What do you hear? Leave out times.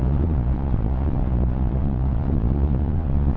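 Steady wind buffeting the microphone over the rumble of a moving car's road noise.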